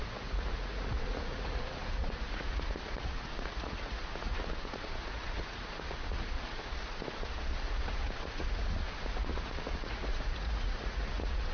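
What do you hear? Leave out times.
Steady rain falling on surfaces, with many individual drops striking close by and a low rumble underneath.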